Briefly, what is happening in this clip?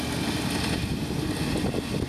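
Storm wind buffeting the microphone with a low, fluttering rumble, over the steady running of a distant Komatsu crawler dozer's diesel engine as it pushes ash.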